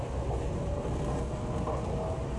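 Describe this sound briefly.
Jomo Electric Railway 700 series electric train (ex-Keio 3000 series), heard from inside the car, accelerating over steady running rumble.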